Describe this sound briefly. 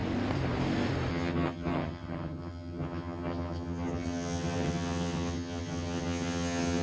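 ATV engine running under hard throttle on a trail ride, its pitch repeatedly climbing and falling as the rider accelerates, shifts and backs off, with wind buffeting the microphone.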